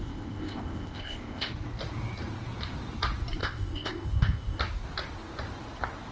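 Knife and fork clinking and scraping on a plate as food is cut, a string of light, irregular clicks about two a second, starting about half a second in.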